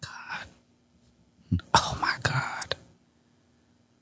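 A woman's faint breathy whisper or exhaling sigh, lasting about a second from about two seconds in, over a faint steady hum.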